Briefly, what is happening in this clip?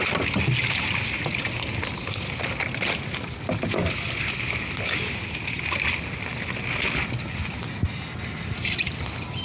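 Water hyacinth being pulled from the water and piled into a small boat: rustling and crackling leaves and stems, dripping and sloshing water, and irregular knocks.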